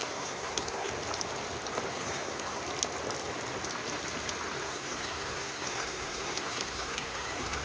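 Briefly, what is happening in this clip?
Steady rain falling: an even hiss dotted with many small drop ticks.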